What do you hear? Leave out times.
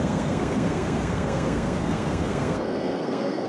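Mountain stream rushing through a small cascade, a steady full rush of water.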